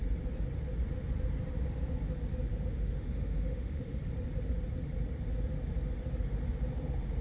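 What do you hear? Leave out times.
Touring motorcycle engines idling together in a steady low rumble, picked up by a camera mounted on one of the bikes.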